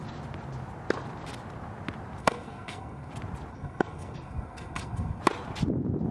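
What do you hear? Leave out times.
Tennis ball struck by a racket in groundstroke rallying on a hard court.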